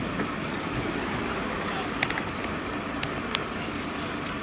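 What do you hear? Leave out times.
Steady rushing noise of a burning car and a fire engine running.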